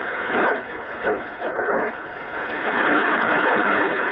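Drake R77 shortwave receiver being tuned across the 25-metre broadcast band: static and hiss between stations through its speaker, with brief snatches of broadcast voices.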